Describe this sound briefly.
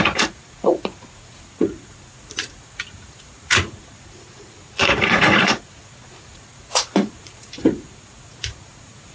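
A cordless drill handled while bits are tried in its chuck: scattered clicks.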